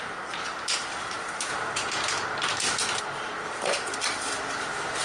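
Light, irregular taps and clicks of small picture cards being handled and set down on a plastic binder on a tabletop.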